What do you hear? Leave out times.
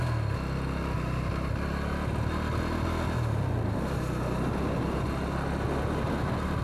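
Motorcycle engine running steadily while riding along a road, with wind and road noise on the mounted camera's microphone.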